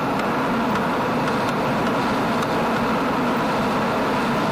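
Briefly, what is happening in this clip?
Yamaha Jupiter MX 135 underbone motorcycle's engine running steadily at cruising speed, heard from the rider's position with a constant rush of wind and road noise.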